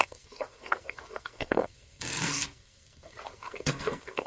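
A string of short, crisp crunching and clicking sounds at an uneven pace, with a brief hiss a little past two seconds in.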